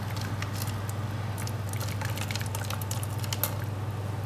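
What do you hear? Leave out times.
Silicone spatula smoothing cake batter against parchment paper in a cake pan.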